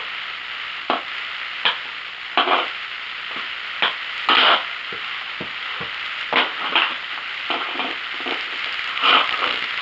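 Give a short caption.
Large fabric scissors cutting through fabric.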